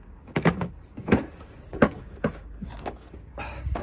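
Plastic latches and lid of a Bosch L-Boxx tool case being unclipped and opened: a series of sharp plastic clicks and knocks, then a short rustle near the end as the contents are handled.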